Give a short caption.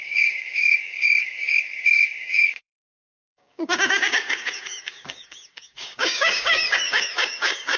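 Cricket chirping.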